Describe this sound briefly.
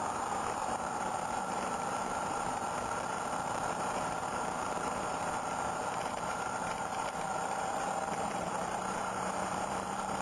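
Motorcycle engine running steadily while riding along a winding road, with heavy wind and road noise over the microphone.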